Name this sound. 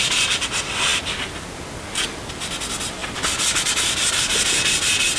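hand sanding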